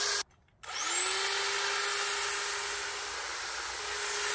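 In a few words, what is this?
hedge trimmer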